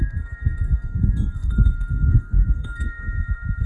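Wind chimes ringing in the wind: several long, overlapping high tones, with fresh strikes a little over a second in and again near three seconds. Underneath is a loud, gusting low rumble of wind on the microphone.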